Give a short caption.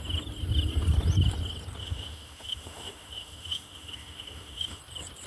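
A cricket chirping steadily in quick, even pulses.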